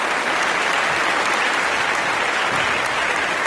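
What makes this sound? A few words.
applause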